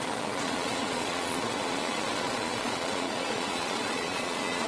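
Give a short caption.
Case IH Axial-Flow 7010 combine with its 9.0-litre engine running close by: a loud, even rush of machinery with steady whines.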